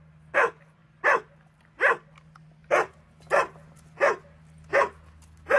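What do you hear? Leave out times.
A dog barking.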